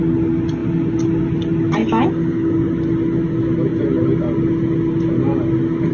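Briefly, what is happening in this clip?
Steady hum of a kitchen appliance fan with one constant low tone, unchanging throughout.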